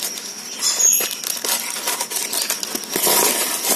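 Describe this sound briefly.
Taped brown paper and cardboard package wrapping being handled and pulled open by hand.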